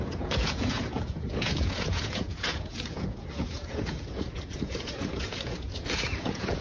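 Goat foraging on leaf-strewn ground: faint, irregular rustling and tearing of leaves as it nibbles, with a couple of sharper knocks, about half a second in and near the end.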